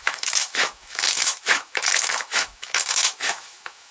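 Thick pink slime being pressed and kneaded by hand, giving a run of short crackling bursts, about three a second.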